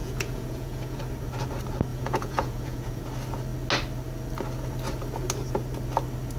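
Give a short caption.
Scattered small plastic clicks and ticks as a plastic opening pick and a plastic card are worked along the seam between a smartphone's back cover and frame, prying the cover loose.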